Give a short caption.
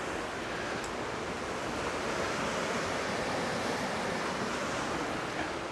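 Fast-flowing river rushing over rocks.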